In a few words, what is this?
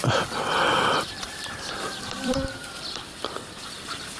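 dog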